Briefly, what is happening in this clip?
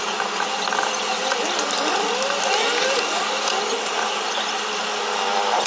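Hands pulling and scraping soft modelling clay out of a plaster mold: irregular soft clicks, scrapes and squelches, over a steady low hum.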